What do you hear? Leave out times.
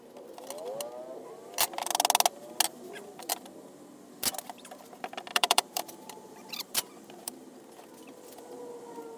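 Irregular knocks and clacks of cabinet-door frame pieces being handled and fitted together and bar clamps being set during a glue-up, with a few short squeaks of parts rubbing in between.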